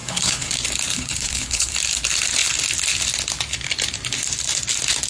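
Crinkling and rustling of a small jewellery packet being unwrapped and handled, as a run of quick, irregular crackles.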